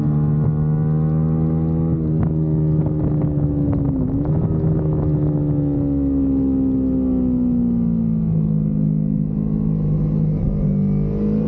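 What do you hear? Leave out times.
Motorcycle engine running steadily at riding speed, with wind noise over the microphone.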